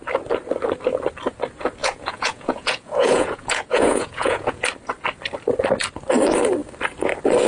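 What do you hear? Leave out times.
Close-miked mouth sounds of eating malatang: wet chewing and lip-smacking, with occasional longer slurps of noodles and broth-soaked food.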